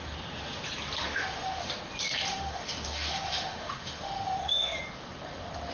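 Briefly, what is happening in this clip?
Birds calling outside.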